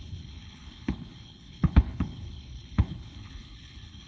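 Distant fireworks going off: five sharp bangs, three of them close together around two seconds in, and a last one about a second later.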